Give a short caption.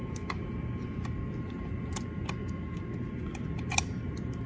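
A hand screwdriver working the small screws of an e-bike's controller cover plate.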